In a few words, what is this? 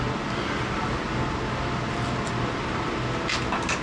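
cord handling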